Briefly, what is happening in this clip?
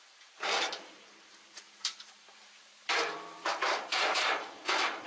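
Wooden blocks knocking against the steel frame and deck of a flatbed trailer as they are moved about.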